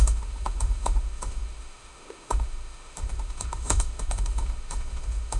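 Typing on a computer keyboard: a quick run of key clicks, with a short pause a little before halfway through.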